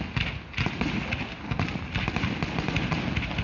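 Aerial fireworks display, a dense run of shell bursts and crackling bangs following one another several times a second.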